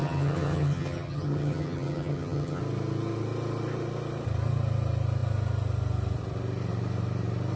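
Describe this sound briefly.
CFMoto 400GT's parallel-twin engine running under way, its note rising and falling with the throttle.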